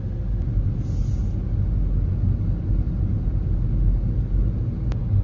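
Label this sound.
car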